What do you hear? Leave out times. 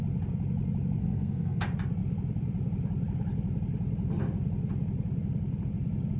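Lifted GMC Sierra pickup's engine running with a steady, loud low rumble as it drives slowly down off a flatbed trailer. Three sharp knocks come through during the descent.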